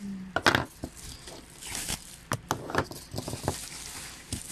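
Hard plastic marker stand being handled and set down amid crinkling bubble wrap: a string of sharp plastic clicks and knocks with rustling.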